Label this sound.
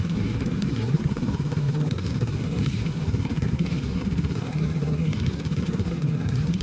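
tractor engine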